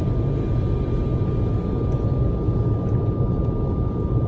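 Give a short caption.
Cabin noise of an Embraer E190 taxiing, heard from inside the cabin: its two GE CF34-10E turbofans run at low power as a steady rumble with a thin steady whine on top.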